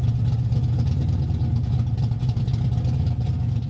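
1968 Dodge Charger's engine idling loud and steady through its exhaust.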